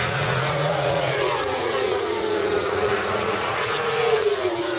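Racing motorcycle engine at high revs on a long straight, its pitch climbing in steps through upshifts and dropping sharply twice.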